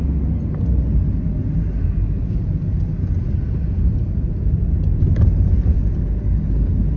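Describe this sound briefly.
A car driving, with a steady low rumble of engine and road noise.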